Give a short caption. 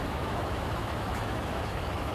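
Steady low rumble of running engines.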